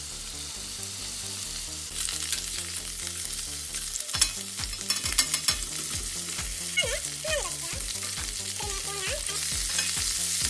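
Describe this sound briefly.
Chicken drumsticks sizzling in hot oil in a stainless steel pan.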